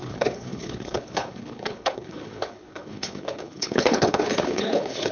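Two Beyblade Burst spinning tops whirring in a clear plastic BeyStadium, with repeated sharp clicks at irregular intervals as they strike each other and the stadium wall.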